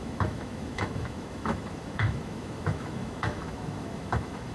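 Four-wheeled quad roller skates knocking on a hard floor as the skater steps backward: about eight sharp clacks, a little under two a second.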